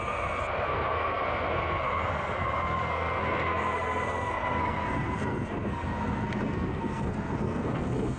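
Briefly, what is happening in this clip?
Twin GE90-115B turbofans of a Boeing 777-300ER roaring loudly on the landing rollout. A whine in the roar falls slowly in pitch as the engines spool down.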